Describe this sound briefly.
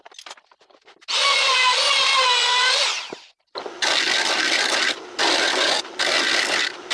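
Handheld trim router cutting the edge of an end-grain hardwood cutting board.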